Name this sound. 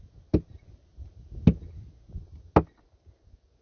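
impacts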